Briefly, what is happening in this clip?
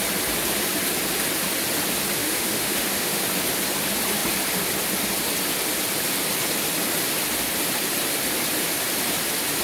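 A mountain stream rushing and splashing over rocks: a steady sound of flowing water.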